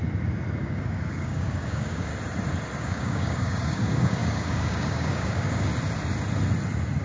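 Wind blowing across the microphone by the sea: an uneven, gusty low rumble over a steady hiss.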